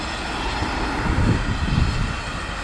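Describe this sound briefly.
Distant train approaching slowly, a steady mechanical drone.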